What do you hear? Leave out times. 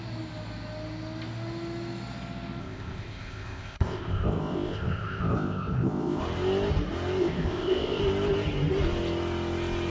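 A heavy scrapyard grapple machine's diesel engine runs steadily, with a few sharp metal clanks.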